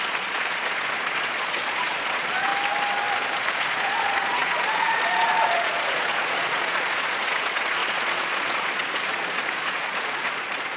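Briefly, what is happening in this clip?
Large audience applauding steadily, sustained clapping throughout.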